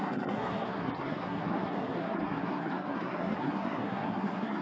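Steady rumble of a double-stack container freight train rolling across an elevated steel bridge, blended with highway traffic noise, with a single knock about half a second in.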